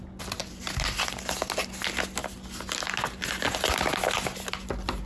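Manila paper envelope crinkling and rustling as it is handled, a quick run of irregular crackles that starts about a second in and is busiest in the middle.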